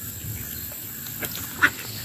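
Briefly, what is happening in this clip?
Ducks and Canada geese calling while they feed.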